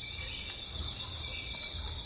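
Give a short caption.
Rainforest insect chorus: a steady high-pitched drone of insects over a faint low rumble.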